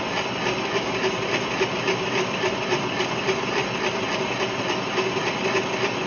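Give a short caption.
Copper wire of a homopolar motor spinning around a C battery on neodymium magnets, ticking rapidly and evenly where it rubs the magnet stack.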